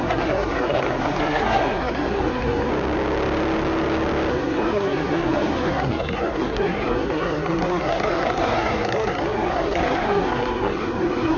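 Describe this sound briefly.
Go-kart engine at racing speed, heard loud and close from the driver's seat, its pitch rising and falling as the throttle opens and closes through the corners.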